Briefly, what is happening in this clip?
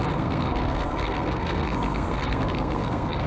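Steady engine and tyre noise of a car cruising along a sealed road, heard from inside the cabin.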